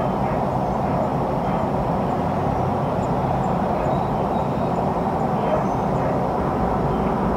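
Steady low ambient background noise, with a few faint, short high chirps in the middle.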